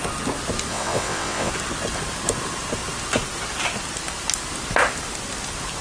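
Hands working dough on a floured wooden board: soft irregular pats and taps as the dough is pinched off and shaped into balls. A single sharp click stands out about four and a half seconds in.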